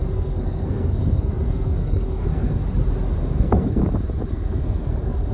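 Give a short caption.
Staten Island Ferry's engines droning steadily: a constant low rumble with a held hum over it, not changing in level.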